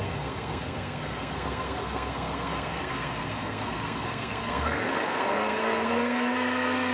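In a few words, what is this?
car engine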